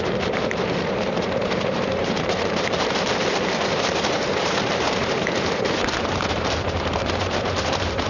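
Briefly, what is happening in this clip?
Wind rushing over the microphone and tyres hissing on a wet road during a fast bicycle descent in heavy rain, a loud steady noise with many small ticks scattered through it as raindrops strike the camera.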